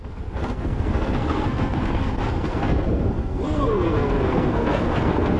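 Wind buffeting the microphone over a motorbike's running engine while riding. Past halfway a man gives a long, falling "whoo".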